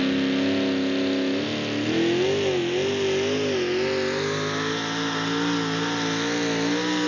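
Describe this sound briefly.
Pulling truck engine at full throttle, its pitch climbing and wavering as it drags the sled.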